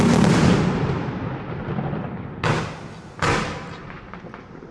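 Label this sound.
firework cake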